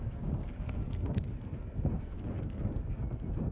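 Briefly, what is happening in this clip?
Wind buffeting the microphone: a steady, loud rumbling noise that surges and falls, with scattered small knocks.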